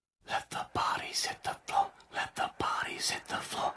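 A whispered voice in short phrases, starting about half a second in, with a few sharp clicks between them.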